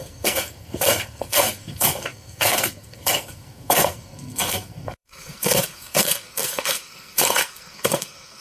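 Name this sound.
knocking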